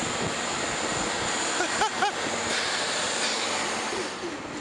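Articulated Nova Bus LFS city bus's diesel engine running hard with a steady high whine as the bus struggles to move off in deep snow.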